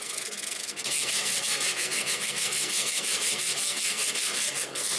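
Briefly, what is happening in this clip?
Sandpaper on a round rubber sanding block rubbed by hand over cured Bondo body filler at the joint of a steel tube leg and its plate.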